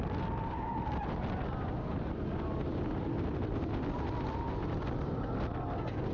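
Zadra hybrid roller coaster train running at speed on its steel track, with a steady rumble and rapid clatter from the wheels. Heavy wind rushes over the onboard microphone throughout.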